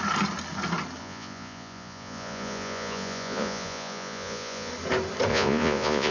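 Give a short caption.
Komatsu PC200-6 excavator's diesel engine running steadily under load while the bucket works rock and concrete rubble, with loud rattling clatters of stone against the steel bucket several times.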